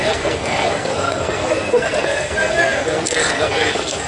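Indistinct chatter of several people talking at once as a crowd walks, with a few sharp clicks, the clearest about three seconds in.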